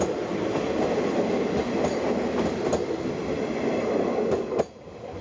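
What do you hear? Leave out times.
JR KiHa 40 series diesel railcar approaching and passing close by: its diesel engine and wheels grow steadily louder, with wheel clicks over the rail joints.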